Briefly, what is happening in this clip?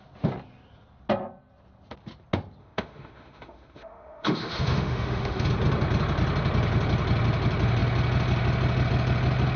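A few sharp knocks of a mallet driving stacked boards into line on a sawmill bed.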